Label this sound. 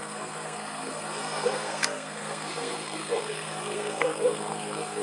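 engine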